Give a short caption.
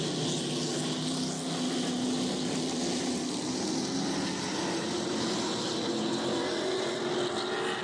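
Pack of Pro Truck race trucks running laps on a short oval, engines loud and continuous. Their pitch falls and climbs again several times as the field goes through the turns and back onto the straights.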